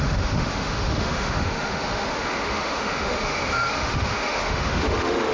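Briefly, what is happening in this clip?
Gusty wind buffeting the microphone over a low jet rumble.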